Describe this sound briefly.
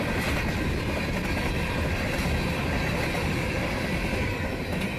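Freight train cars rolling past at a level crossing: a loud, steady rumble with wheels clacking over the rail joints.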